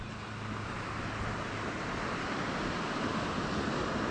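Ocean surf breaking and washing up a sandy beach, the rush swelling louder through the second half. A low steady hum sits under it early on and fades after about a second.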